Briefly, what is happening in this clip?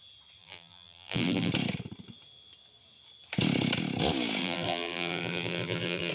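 Two-stroke chainsaw with a long bar being started.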